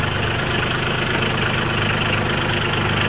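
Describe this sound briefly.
Branson compact tractor's diesel engine running steadily as the tractor creeps forward.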